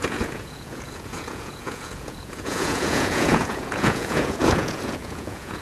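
Footsteps crunching and rustling through forest leaf litter and undergrowth: a few separate steps, then a louder, denser rustle from about halfway that lasts a couple of seconds, with sharper steps in it.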